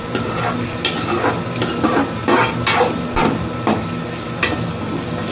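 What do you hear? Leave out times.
A metal spoon scraping and clinking against an aluminium kadai as amaranth greens are stirred and stir-fried, in irregular bursts of strokes, over a light steady sizzle.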